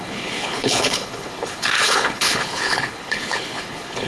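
A few brief rustling, scraping handling noises, about a second in and again about two seconds in, as a sheet of paper is slid aside across a wooden workbench and a popsicle stick is set down on a scrap board.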